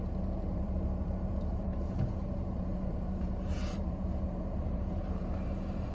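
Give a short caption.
Steady low hum of a car's engine idling, heard from inside the cabin.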